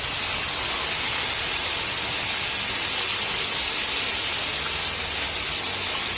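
Steady rush of rain and storm runoff pouring into a slotted curb drain inlet that has just been cleared of leaves.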